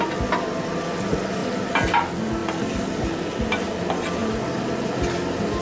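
Boiled potato cubes tipped from a steel bowl into a kadai of frying onion-tomato masala, then stirred with a wooden spatula: scattered scrapes and knocks against the pan over a steady low sizzle, the loudest knocks about one and a half seconds in.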